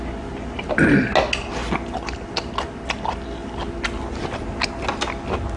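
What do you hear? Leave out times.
Close-miked chewing of pizza crust: a steady run of small wet clicks and crunches from the mouth.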